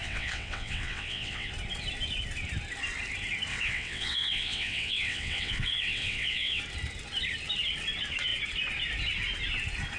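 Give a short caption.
Dawn chorus: many birds chirping and twittering at once in a dense, continuous mass of short high notes, over a low rumble.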